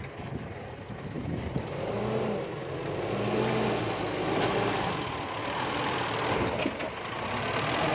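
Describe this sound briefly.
Engine of a heavily loaded Mitsubishi Triton pickup working under load on a slippery mud climb.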